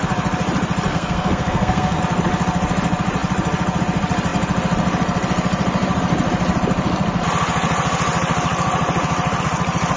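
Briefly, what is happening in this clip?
Small boat engine running steadily under way, an even motor drone.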